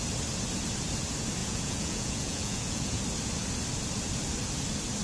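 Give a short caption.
Steady rush of falling water from a waterfall.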